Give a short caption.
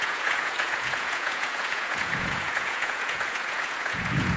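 Audience applauding.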